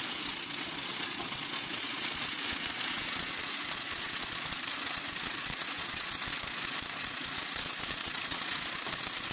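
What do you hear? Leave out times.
Automatic paper straw counting and packing machine running: a steady mechanical din of dense, fast rattling and clicking with a high hiss over it.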